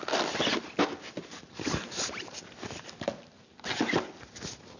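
Fabric backpack rustling and scuffing as plastic food containers are packed into it, with a few short sharp knocks and scrapes among the rustling.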